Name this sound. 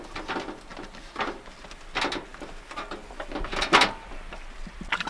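camp stove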